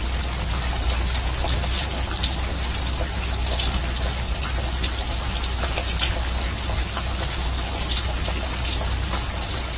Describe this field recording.
A stream is falling from the mountain ; in the entrance of a underground slate quarry, it makes a sound like a constant rain. It's a sunny weather but it's raining everytime here.